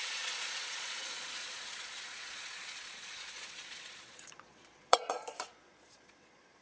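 Chicken wing drumettes and spices sizzling in a wok, the hiss dying away over about four seconds as water is poured in. A short clatter of cookware follows about four and a half seconds in.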